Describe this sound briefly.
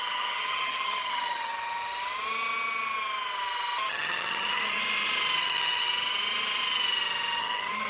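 Rotary car polisher with a foam pad buffing paint on a car hood: a steady, high motor whine whose pitch wavers slowly up and down.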